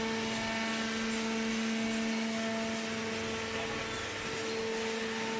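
Cardboard baler's hydraulic power unit running: a steady pitched hum with overtones over a wash of machine noise.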